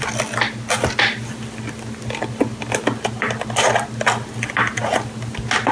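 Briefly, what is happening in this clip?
Children's scissors snipping and a clear plastic toy box clicking and crackling as it is handled and cut open.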